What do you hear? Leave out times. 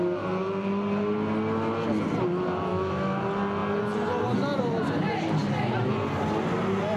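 Peugeot 106 rally car's four-cylinder engine revving hard, its pitch climbing and falling again and again as the car accelerates, lifts off and changes gear through a tight section.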